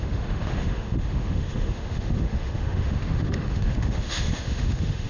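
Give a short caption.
Wind buffeting the microphone of a camera on a moving trail bike, over the rumble of tyres on a dirt trail.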